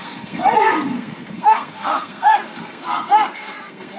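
Men shouting short, high-pitched "ah!" calls about once a second to drive on a pair of bulls pulling a stone block.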